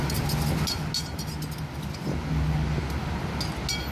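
Road traffic with a heavy vehicle's engine running low and steady, and a few short sharp clicks, two about half a second in and two near the end.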